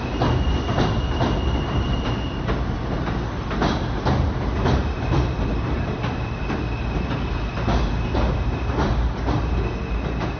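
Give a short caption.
N/W subway train running on the elevated steel structure overhead.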